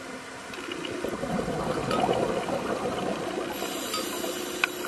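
Scuba diver's exhaled bubbles gurgling and rushing underwater, swelling up and then fading, with a single sharp click near the end.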